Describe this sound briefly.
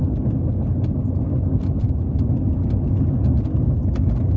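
Road and engine noise heard inside a moving vehicle's cabin: a steady low rumble from the tyres on rough, broken pavement, with scattered small knocks and rattles.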